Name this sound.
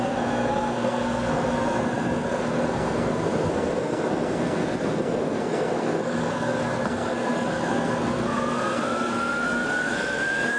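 grooming blower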